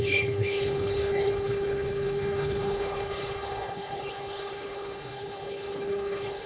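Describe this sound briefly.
CNC router spindle running with a steady high whine while the gantry travels and the bit cuts a board.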